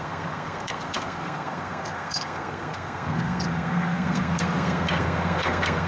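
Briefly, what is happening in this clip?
Small metal hand tools and a brake line fitting clinking and ticking.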